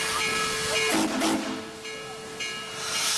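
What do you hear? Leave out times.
Western Maryland 734, a 1916 Baldwin 2-8-0 steam locomotive, hissing steam while it stands.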